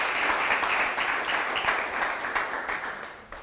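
Congregation applauding, the many hand claps thinning out and dying away near the end.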